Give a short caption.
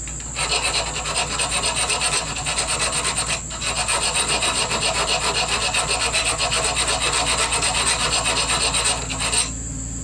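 Round rat-tail file rasping in quick back-and-forth strokes across a soft metal ring held in a vise, cutting a groove into it. Two long spells of filing.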